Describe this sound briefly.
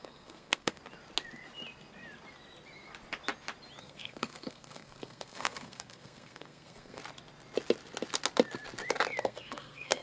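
Plastic cling film crackling and rustling as it is pulled from the roll and stretched over a metal bowl.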